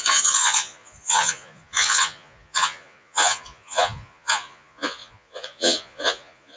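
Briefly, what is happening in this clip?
Close-up chewing of crunchy fried salted fish: crisp crunches, a dense run early on.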